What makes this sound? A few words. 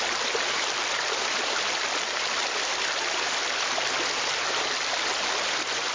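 stream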